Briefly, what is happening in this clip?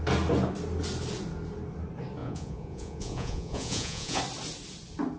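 Thick bonsai wire being handled and pulled.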